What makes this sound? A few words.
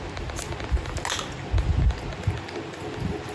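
monkey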